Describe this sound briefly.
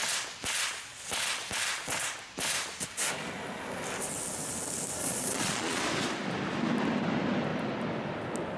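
Tric Track Blue firecracker (category F4) going off.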